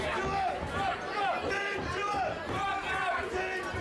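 Boxing spectators shouting and cheering, many voices overlapping with no single clear speaker.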